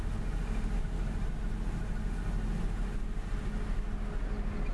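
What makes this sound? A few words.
truck engine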